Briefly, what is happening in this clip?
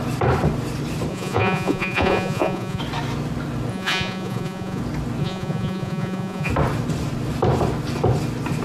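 A wooden rolling pin knocking and clacking on a wooden board as chapati dough is rolled out.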